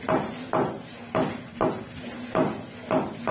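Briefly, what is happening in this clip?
Meat cleaver chopping goat meat into pieces on a wooden log chopping block.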